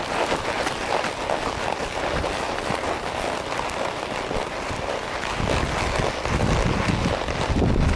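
Horse's hooves on dry, gravelly desert ground with wind on the microphone. A much louder low rumble builds about seven and a half seconds in.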